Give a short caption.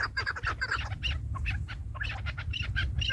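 Chukar partridges calling.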